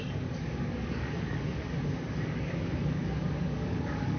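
Low rumble of a motor vehicle's engine, growing a little louder near the end.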